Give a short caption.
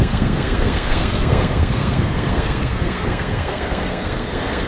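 Wind buffeting the microphone over small waves washing and splashing around a wader in shallow surf.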